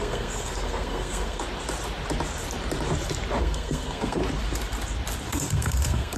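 A small dog licking and nibbling a person's hand: a scattered run of small wet clicks, with louder clicks and bumps near the end.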